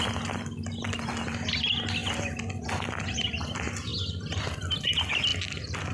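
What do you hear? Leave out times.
Small birds chirping.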